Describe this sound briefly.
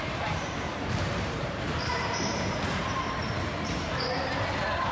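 Basketball bouncing on a hardwood gym floor, with voices of players and spectators echoing in a large gym hall.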